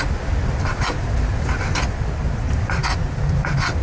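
Kitchen knife dicing slippery aloe vera gel on a round wooden cutting board: short, irregular cuts with the blade tapping the wood, some in quick pairs.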